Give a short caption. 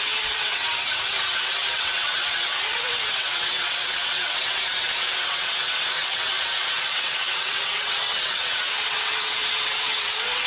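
Handheld electric power tool running steadily against wood, a continuous whine over the grinding noise of the cut, its pitch dipping and recovering slightly as the load changes.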